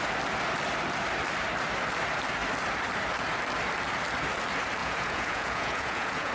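Large football stadium crowd cheering and applauding, a steady, loud mass of voices and clapping with no break.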